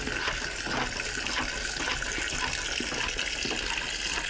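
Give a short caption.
A thin stream of water pouring from the dispenser tap of an 18.9-litre plastic water bottle into a cast-iron pot full of chopped duck, potatoes and mushrooms. It makes a steady splashing and trickling as the pot fills.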